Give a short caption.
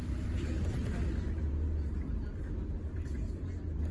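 Interior of an ADL Enviro400H hybrid bus on the move.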